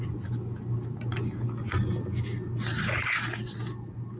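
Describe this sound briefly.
Tape runner laying adhesive on cardstock.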